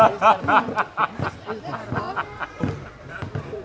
Pflügerstraße, Berlin, Germany - Basketball Court and Childrens Playground
Recorded with a Zoom H5. Placed on the side of the court with the Basketball hoops on the left and right.
Children's playground is on the other side of the court.
August 2018